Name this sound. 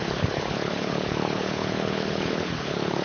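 vehicle engine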